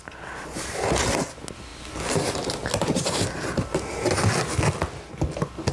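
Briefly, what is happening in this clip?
Box cutter slitting the packing tape along the top of a cardboard box.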